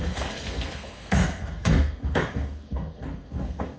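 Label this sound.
bat hitting bag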